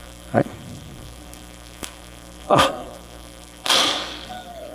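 A single sudden sharp bang near the end, with a brief ringing tail that fades over about a second.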